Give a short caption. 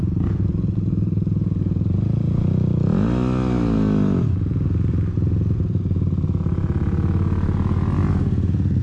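Dirt bike engine idling close to the microphone.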